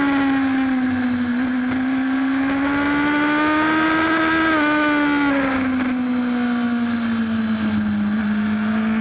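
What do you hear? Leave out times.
Race superbike engine heard from on board the bike, its pitch rising and falling smoothly as the rider gets on and off the throttle through corners.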